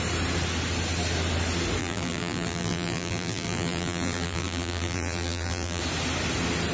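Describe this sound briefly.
Compressed-air spray gun with a suction-feed cup atomising black matte automotive lacquer: a steady hiss of air and paint mist.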